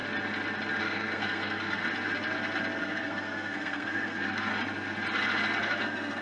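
Pillar drill running with its twist drill cutting a clearance hole through a brass workpiece: a steady motor hum under continuous cutting noise, a little louder about five seconds in.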